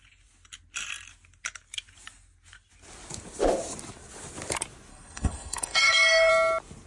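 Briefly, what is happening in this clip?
Plastic toy guns and their packaging being handled during unboxing: scattered clicks and rustles.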